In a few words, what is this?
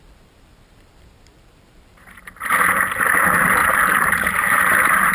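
water noise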